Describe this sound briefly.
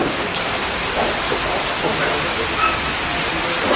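Steady rain falling and pattering.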